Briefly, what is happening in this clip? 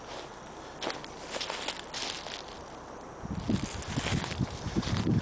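Footsteps of a hiker walking through low brush on the forest floor, irregular steps with rustling.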